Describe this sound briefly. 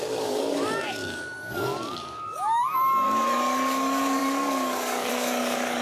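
Stroked-out 6.0 Powerstroke turbo-diesel engine of a mega mud truck revving hard, its pitch climbing and dropping several times as it goes on and off the throttle.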